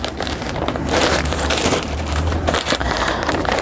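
Plastic mailing bag crinkling and rustling as hands pull it open, with irregular crackles.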